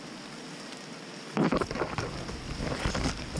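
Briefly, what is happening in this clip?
Steady rain patter on wet rain jackets and leaves. Over it come loud rustles and knocks as wet branches and leaves brush and scrape across the microphone while the wearer pushes through undergrowth.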